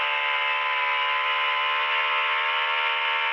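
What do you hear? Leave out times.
STIHL 070 two-stroke chainsaw running at full throttle while ripping a Merbau hardwood log lengthwise.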